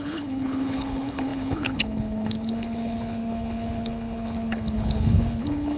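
Film-score drone: one low sustained note that steps down about one and a half seconds in and rises again near the end, with scattered faint clicks and a brief low rumble about five seconds in.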